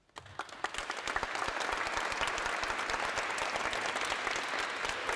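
Audience applauding: after a brief hush the clapping starts about half a second in, swells within a second to dense, steady applause, and carries on.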